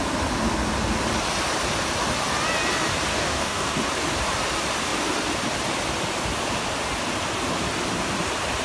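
Ocean surf breaking and washing up a sandy beach, a steady rush of noise.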